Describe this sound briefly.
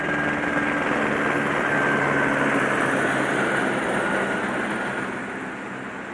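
Helicopter flying past.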